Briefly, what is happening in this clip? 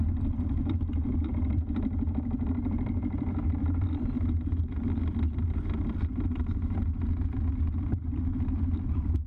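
Strong wind buffeting the microphone in a steady low rumble, mixed with water rushing and splashing along the hull of a J/92 sailboat sailing fast and heeled over in 20+ knot winds.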